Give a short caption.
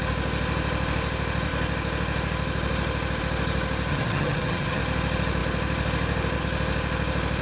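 Stand-on lawn mower engine running steadily under load.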